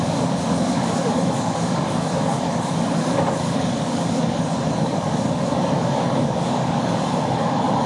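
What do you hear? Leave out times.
Tram running along its track, heard from the driver's cab: a steady rolling rumble of wheels on rail.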